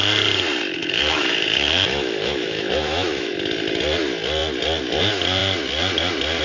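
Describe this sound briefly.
Two-stroke chainsaw cutting into the trunk of a standing tree, mostly running steadily under load.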